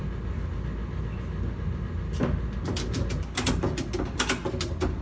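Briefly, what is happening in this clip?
Ratchet strap being cranked tight.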